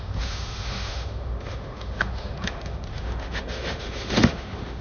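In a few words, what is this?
box cutting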